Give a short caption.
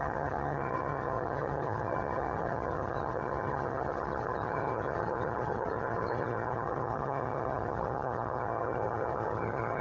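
Train running: a locomotive's engine drones steadily under a dense clatter.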